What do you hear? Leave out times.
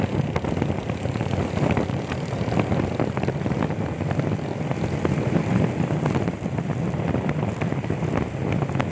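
Steady wind rush buffeting the microphone over the running noise of a moving motorcycle.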